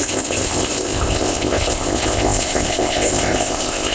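Floured chicken breast pieces freshly dropped into hot oil in a deep fryer, the oil sizzling and bubbling steadily with many small crackles.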